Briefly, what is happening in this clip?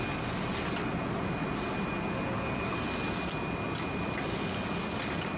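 HM-ZD350K rigid box making machine running: a steady mechanical hum with a constant high whine and frequent irregular clicks and knocks.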